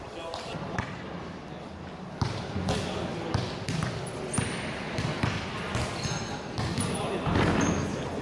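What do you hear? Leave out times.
A basketball being dribbled and bouncing on a hard court, a run of sharp thuds throughout, during one-on-one play.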